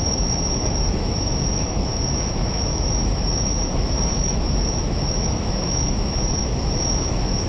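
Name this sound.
insect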